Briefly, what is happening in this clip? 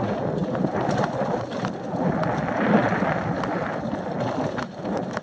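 Mountain bike descending a rocky dirt trail, heard from a rider-mounted action camera.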